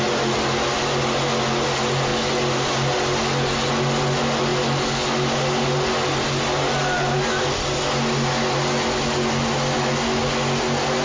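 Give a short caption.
Grave Digger monster truck's supercharged V8 held at high revs while the truck spins donuts, a loud, steady engine drone.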